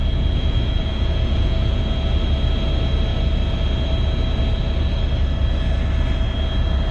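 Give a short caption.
Helicopter cabin noise in steady flight: a heavy, even low rumble from the rotor and engine, with several steady whining tones on top.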